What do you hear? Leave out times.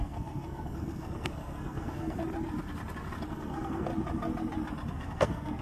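A boat's engine running steadily under way.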